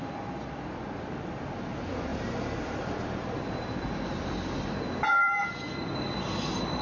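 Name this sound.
streetcar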